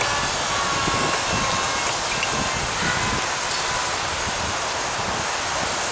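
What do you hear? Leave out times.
Small 3.7 V coreless electric motor and propeller, run from a 2.7 V supercapacitor, buzzing as the glider flies.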